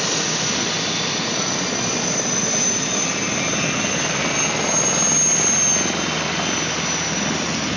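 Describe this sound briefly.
Military turbine helicopter running close by: steady rotor noise under a high turbine whine.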